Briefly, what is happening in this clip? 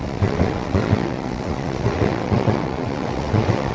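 Sotetsu 11000 series electric train pulling out of the station. Its traction motors whine, rising in pitch as it accelerates.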